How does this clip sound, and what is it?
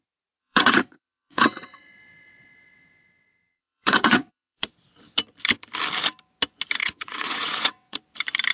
old phone
telephone, scheibe, old, hang-up, ring, appliance, dial, telefon, technica